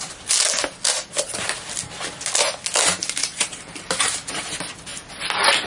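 Cardboard book mailer being torn open by hand: a run of irregular short rips and crackles of stiff card and paper.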